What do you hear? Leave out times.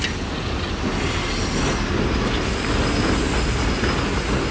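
Vintage green SBB electric locomotive rolling slowly through the depot tracks, its wheels and running gear rumbling and rattling, with a faint squeal from the wheels.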